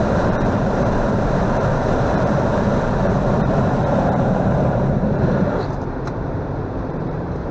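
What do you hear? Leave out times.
Wind noise and road noise inside a car cabin at autobahn speed with the windows open: a loud, steady rush of air.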